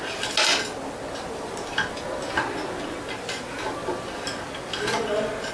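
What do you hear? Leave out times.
Paintbrushes being dropped one at a time into a plastic grid brush holder: scattered sharp clicks and taps at irregular intervals, with a few louder knocks.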